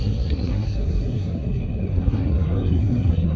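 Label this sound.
outdoor ambience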